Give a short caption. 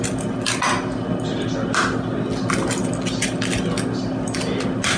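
Eggs tapped and cracked against the rims of ceramic ramekins: a handful of sharp clicks and taps.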